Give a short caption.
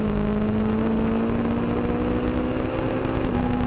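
Onboard sound of a Legend race car's Yamaha four-cylinder motorcycle engine running hard at speed, with wind and road noise.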